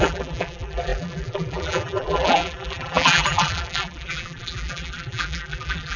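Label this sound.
handling noise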